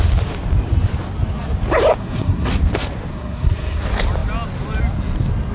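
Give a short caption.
Wind rumbling on the microphone.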